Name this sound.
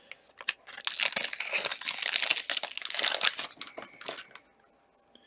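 foil wrapper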